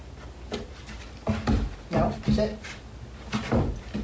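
A few short, low voice sounds, with light knocks on a wooden platform as a puppy shifts its paws on it.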